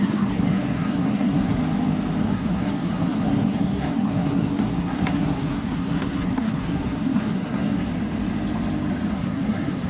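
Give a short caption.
Aquarium filter or pump running with a steady low hum, under a faint wash of water noise.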